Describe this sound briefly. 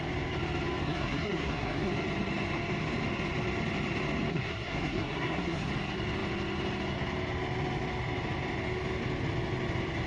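Kobelco SK75 excavator running steadily while its boom, arm and bucket are worked, the engine note overlaid with higher tones that shift as the hydraulics move.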